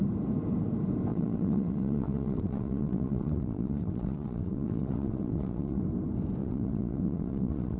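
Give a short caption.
Cabin noise of a Boeing 737-700 with CFM56-7B engines, heard from a seat over the wing, during touchdown and the landing roll.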